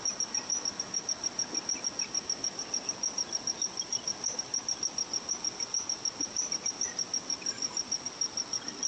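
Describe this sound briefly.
A cricket chirping: a faint, high-pitched, fast and even run of chirps that keeps on steadily.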